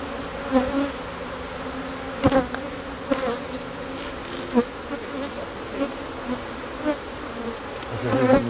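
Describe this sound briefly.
Honey bees of an opened hive buzzing steadily, with single bees whining past close by; the colony is disturbed and defensive.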